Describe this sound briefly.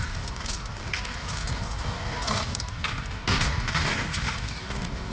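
Metal handcuffs being handled on a wrist.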